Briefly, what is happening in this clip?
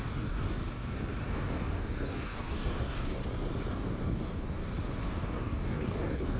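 Motorcycle being ridden: steady wind rush over the rider's camera microphone mixed with the bike's running engine and road noise.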